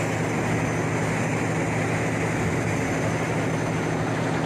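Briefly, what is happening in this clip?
A ship's engine runs with a steady low hum under wind noise on the microphone, heard from on board.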